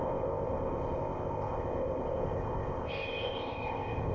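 Tram running on its rails: a steady rumble with a constant hum, and a few brief high thin tones about three seconds in.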